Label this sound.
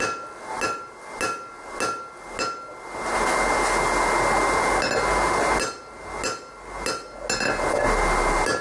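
hammer on anvil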